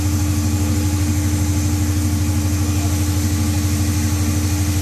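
Large natural gas generator engine running steadily under a 200 kW grid load: a constant low drone with a steady higher hum above it.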